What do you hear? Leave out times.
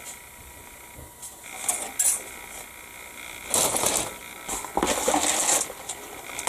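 Plastic model-kit sprues being handled and put down, with a plastic bag rustling.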